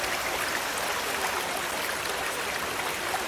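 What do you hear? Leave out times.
Recorded water sounds: a steady, even rush of running water, like a flowing stream.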